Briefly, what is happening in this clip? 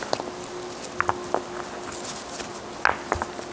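Rounded stones clacking against one another as they are lifted and set into a fire-pit ring: a scattering of short, sharp knocks.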